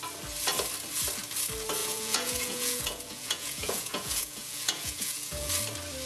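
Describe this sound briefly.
Diced onions sizzling in melted butter in a stainless steel pot while a wooden spatula stirs them, with repeated scrapes and knocks of the spatula against the pot.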